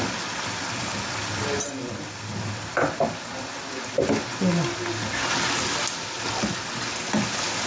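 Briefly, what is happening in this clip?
Chicken and onions sizzling in a frying pan while a wooden spoon stirs them.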